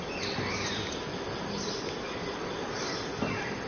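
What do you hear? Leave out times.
Steady high-pitched drone of insects.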